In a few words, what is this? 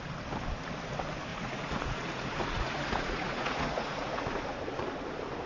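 stream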